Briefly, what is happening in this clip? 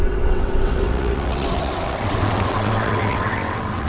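Massive stone maze doors grinding shut.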